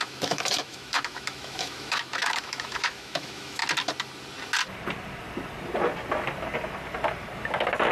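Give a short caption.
Makeup products and plastic organizer trays clicking and clattering as they are handled and set down in a vanity drawer: a fast, irregular run of small knocks.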